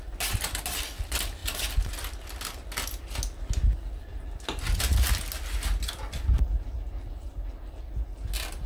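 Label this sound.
plate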